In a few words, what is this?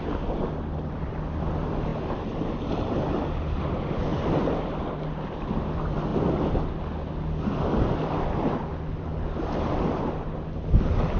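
waves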